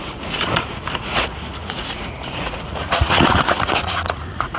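Crackling and scraping of dry grass and dirt as a small toy engine is pushed through it close to the microphone, in irregular bursts that are busiest a little past two and a half seconds in.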